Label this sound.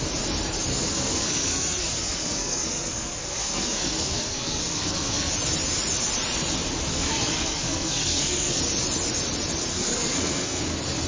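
hiss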